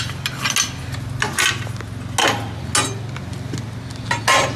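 Sharp metallic clicks and clacks, about eight of them at irregular intervals, from the metal fence rails and fence of a Craftsman 10-inch table saw being handled and fitted into place. A faint, steady low hum runs underneath.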